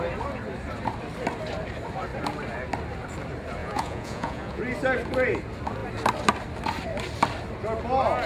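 Indistinct chatter of spectators' voices with scattered sharp smacks at irregular intervals, rubber handballs hitting the wall and pavement.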